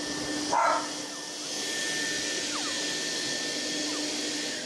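A motorised household appliance runs steadily with a whooshing noise and a constant hum, fading out at the very end. Over it there is a short, louder squeal about a second in and a few faint high squeaks from newborn puppies.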